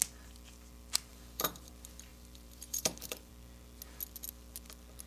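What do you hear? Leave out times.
A small die-cast metal toy vehicle being handled in gloved hands, with faint scattered light clicks and taps.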